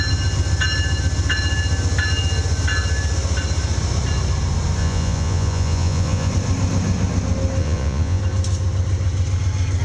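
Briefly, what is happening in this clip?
Amtrak GE Genesis P42DC diesel locomotive and its passenger train arriving and rolling past at close range, with a steady deep engine rumble.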